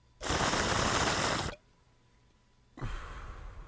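Two rushes of breathy noise: a loud one lasting just over a second that starts and stops abruptly, then a softer one about a second later that fades slowly.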